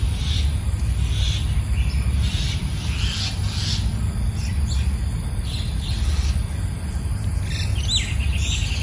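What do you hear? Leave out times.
Outdoor ambience of birds chirping and insects buzzing over a steady low rumble.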